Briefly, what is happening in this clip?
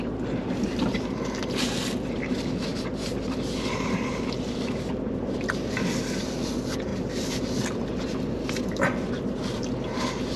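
Steady low hum of a vehicle, heard from inside, with a few faint clicks scattered through it.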